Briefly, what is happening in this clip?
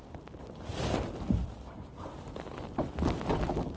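Irregular knocks and rattles of a wire-framed langoustine pot being handled against a small boat's gunwale, in a few clusters.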